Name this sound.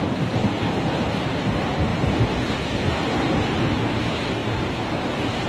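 noise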